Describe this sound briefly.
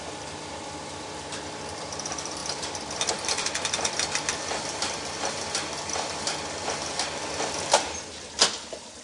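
Power cylinder-honing machine running a big-block Mopar cylinder bore with 600-grit CBN stones at very light pressure, a steady motor hum as the head strokes through the bore for a 10-stroke test pass.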